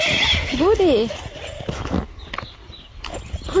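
Domestic cat in a defensive stance toward a dog: a hiss, then about a second in a short yowl that rises and falls in pitch.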